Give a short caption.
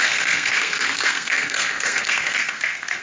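Audience applauding.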